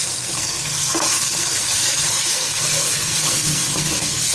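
A wooden spatula stirring thick ground spinach paste into tomato masala that is sizzling as it fries in an aluminium pot. There is a light knock about a second in.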